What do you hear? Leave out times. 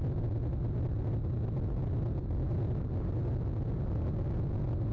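A steady low rumble with no distinct events in it.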